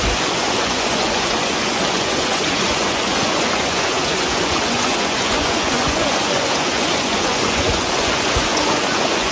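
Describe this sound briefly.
Shallow river water running steadily over stones and gravel.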